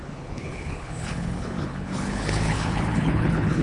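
A motor vehicle's engine running close by amid street traffic noise, growing steadily louder from about a second in.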